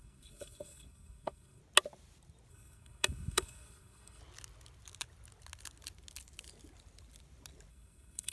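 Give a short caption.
Eggs frying in hot oil in a pan over a small wood fire: scattered crackles and pops.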